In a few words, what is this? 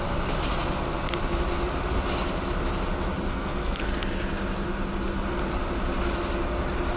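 bus engine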